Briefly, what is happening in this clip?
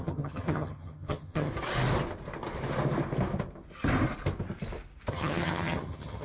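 A shovel scraping along a steel trailer bed and scooping demolition rubble, broken plaster, stone and sand.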